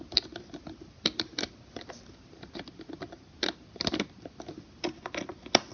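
Small plastic toys being handled: scattered, irregular light clicks and taps, faint.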